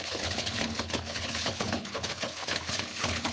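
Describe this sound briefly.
Wet concrete mix being scraped off a metal pan and poured into a steel culvert mould: a continuous gritty rasp of sand and gravel sliding over steel, over a low steady hum.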